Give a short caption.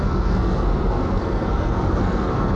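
Steady road and engine noise of a car cruising at motorway speed, heard from inside the cabin: a continuous low rumble of tyres and engine.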